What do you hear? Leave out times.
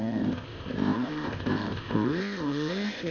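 2021 Husqvarna TC 85 single-cylinder two-stroke dirt bike engine, running with a cracked reed petal.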